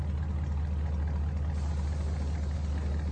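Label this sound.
car engine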